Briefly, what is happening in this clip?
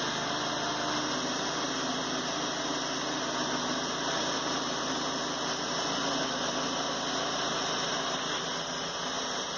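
Wood-Mizer LT28 band sawmill running steadily, its engine driving the band blade through a large white pine log.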